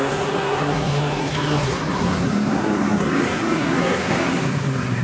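Vintage Chevrolet pickup's engine revving up and down as the truck churns through a mud hole. The pitch rises and falls several times, with a deep drop near the end before climbing again.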